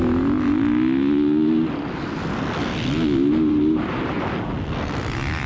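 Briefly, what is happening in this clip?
Motocross bike engine heard up close from an onboard camera, revving hard under race throttle, its pitch climbing and dropping over and over as the rider accelerates, shifts and rolls off for corners.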